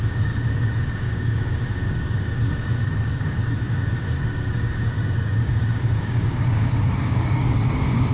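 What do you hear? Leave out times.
MiG-31BM interceptor's twin D-30F6 turbofan engines running as the jet taxis: a steady jet rumble with a high turbine whine.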